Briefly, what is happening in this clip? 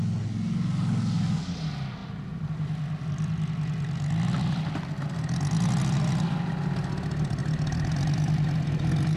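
Moki radial engine of a giant-scale RC F4U Corsair running, its pitch rising and falling with the throttle.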